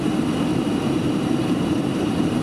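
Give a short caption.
Boeing 767-300 cabin noise in flight, heard from a seat by the wing: the turbofan engines and airflow as a loud, even drone, with a few faint steady whines above it.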